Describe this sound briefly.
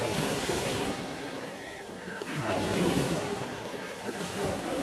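Ocean surf washing onto a shore, swelling and ebbing in slow surges.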